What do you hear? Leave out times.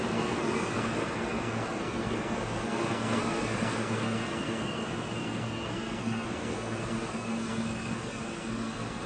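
New York City subway train on the G line's Crosstown tracks running through the station.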